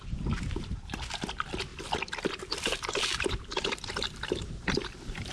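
Belgian Shepherd dog lapping water from a galvanized metal bucket: a run of short, wet laps and splashes, repeating again and again.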